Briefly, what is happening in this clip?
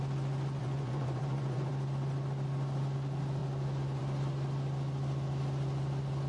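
Helicopter heard from inside its cabin: the rotor and engine make a steady low drone as it comes down to land.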